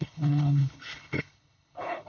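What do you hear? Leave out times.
Large plastic model-kit flight-deck panels being handled and laid against each other on a cutting mat.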